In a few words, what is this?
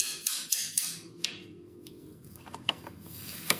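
kickstand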